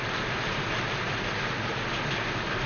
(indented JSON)
{
  "title": "Luodong Station, Taiwan - Heavy rain",
  "date": "2013-11-07 08:47:00",
  "description": "Morning at the station entrance, Binaural recordings, Zoom H4n+ Soundman OKM II",
  "latitude": "24.68",
  "longitude": "121.77",
  "altitude": "11",
  "timezone": "Asia/Taipei"
}